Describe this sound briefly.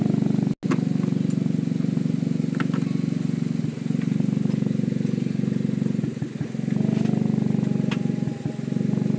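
Car petrol engine idling steadily, heard close up with the bonnet open; the engine has just been repaired.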